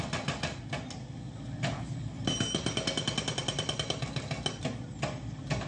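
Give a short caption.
Excavator-mounted hydraulic breaker working on a concrete slab. The machinery first runs steadily.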